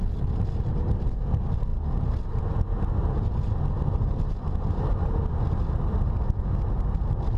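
Steady low rumble of road and engine noise inside the cabin of an Audi A5 Cabriolet being driven, with the roof closed.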